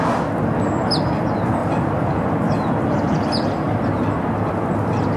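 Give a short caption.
Bird sounds from three species in turn over a steady background rush.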